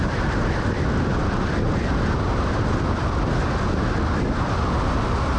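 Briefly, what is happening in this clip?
Steady road and wind noise of a vehicle driving along a highway, tyres on pavement and air rushing past, with no changes.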